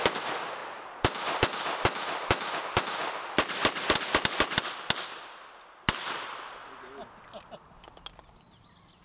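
Revolvers fired by several shooters on a firing line at once: a rapid, uneven string of about two dozen shots, many overlapping, each ringing out across the range. The firing stops with a last single shot about six seconds in, and the echo fades.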